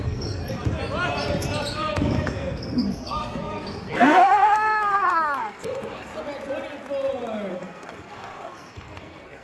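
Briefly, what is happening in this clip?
Basketball dribbled on a hardwood gym floor during play, with players and spectators calling out and shouting, in a large echoing gym.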